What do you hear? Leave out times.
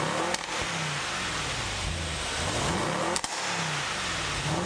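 A 2016 Audi RS7's twin-turbo V8 through its factory exhaust in Comfort mode.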